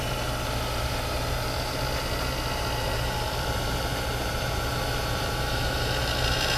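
Small handheld electric heat tool running steadily: a motor hum under the hiss of its fan blowing air, drying ink on a paper card. It gets slightly louder near the end.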